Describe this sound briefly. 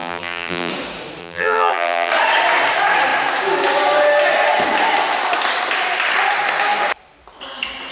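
Table tennis ball clicking off bats and the table in rallies, over steady voices talking in the hall.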